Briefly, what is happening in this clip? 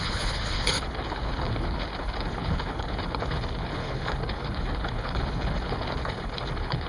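Steady hiss of water, like rain on a wet surface, with faint scattered ticks.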